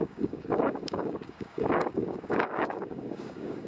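Wind buffeting the camera microphone, with uneven swells of rustling and footsteps while walking and carrying bags.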